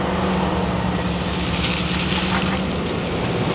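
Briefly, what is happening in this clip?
Monighan 9W walking dragline at work, dragging its bucket through loose rock: a steady machinery drone with a constant hum and a fast low pulsing, and a rougher hiss rising briefly a few times.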